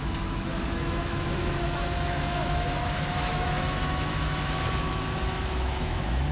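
Dodge Challenger SRT's V8 running with a deep, steady exhaust rumble as the car creeps past at walking pace, with a thin steady whine above it. The rumble swells briefly near the end.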